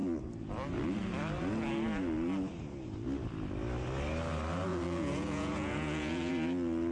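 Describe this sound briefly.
Motocross bike engine heard close up from the bike itself, revving up and dropping back again and again as the throttle is opened and closed through corners and jumps.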